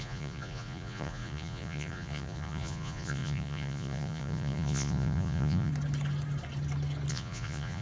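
A hairless guinea pig chewing fresh green beans: a few crisp bites and crunches over a steady low hum that breaks off now and then.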